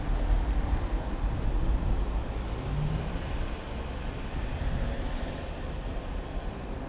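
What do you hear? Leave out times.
Town-centre street traffic.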